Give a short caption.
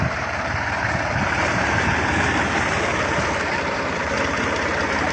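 Ghazi tractor's diesel engine running steadily under load, driving a front-mounted wheat reaper that is cutting standing wheat.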